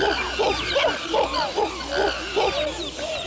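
Several chimpanzees calling at once, many short arched calls overlapping at about three a second.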